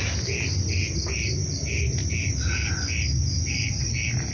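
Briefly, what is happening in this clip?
Crickets chirping.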